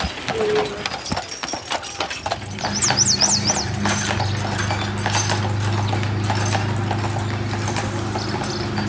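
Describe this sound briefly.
Horse hooves clip-clopping on a paved street as a horse-drawn carriage passes.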